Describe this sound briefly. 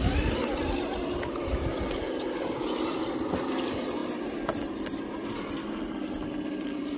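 Radio-controlled scale crawler's electric motor and geared drivetrain whining as it crawls slowly over logs and rocks.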